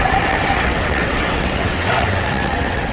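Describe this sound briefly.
Vehicles running on an indoor off-road demonstration course in a large exhibition hall: a steady low engine rumble under general hall noise.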